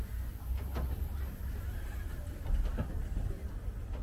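Railway turntable slowly swinging a C11 steam locomotive and its brake van round: a low, steady rumble with a few dull knocks, over a faint murmur of voices.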